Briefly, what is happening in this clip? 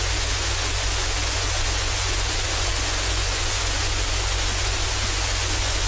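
Loud, steady hiss of static with a low hum underneath, unchanging throughout.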